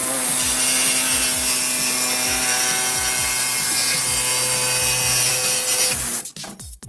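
Pneumatic reciprocating saw running and cutting an opening in a truck bed's side wall, a steady buzz with a fast, even stroke rhythm. About six seconds in it stops, then runs again in a few short bursts.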